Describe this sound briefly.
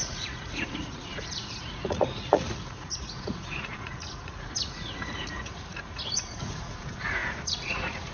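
House crows feeding at bowls: scattered sharp taps of beaks pecking against the bowls and a few short, harsh caws.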